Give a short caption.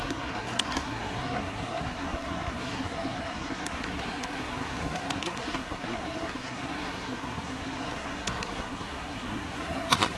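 Wind rushing over the microphone and tyre noise from a road bike riding at about 35 km/h, with a few light ticks.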